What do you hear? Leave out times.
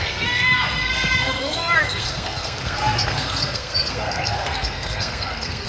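Basketball bouncing repeatedly on a hardwood gym floor during play, with voices calling out across a large echoing hall.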